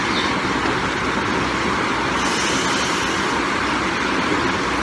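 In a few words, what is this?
background noise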